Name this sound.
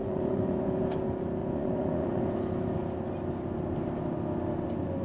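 car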